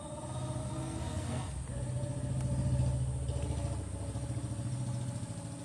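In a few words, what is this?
vehicle engine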